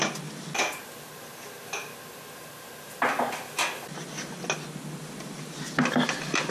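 Scattered sharp clicks and clinks of gloved hands working the oil filter cap loose at the back of a Mini Cooper engine, with a cluster of louder knocks near the end.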